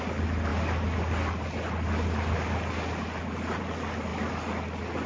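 Motorboat under way at sea: a steady low engine drone under the rush of water along the hull and wind buffeting the microphone. The sound breaks off abruptly just before the end.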